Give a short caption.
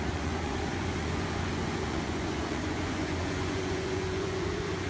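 Cummins NT855G6 inline-six diesel engine of a 275 kW generator set starting up from cold.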